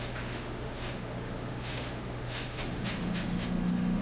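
Woven fiberglass cloth rustling and crinkling in irregular short bursts as it is unrolled and handled, over a low steady hum.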